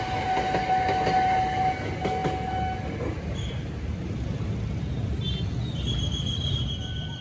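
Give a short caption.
Electric commuter trains passing on the line.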